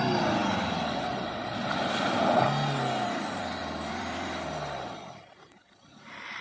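Maruti Suzuki Swift hatchback spinning on loose dirt: the engine revs, its note rising and falling, over tyres scrabbling and spraying grit. The sound drops away about five seconds in as the car eases off.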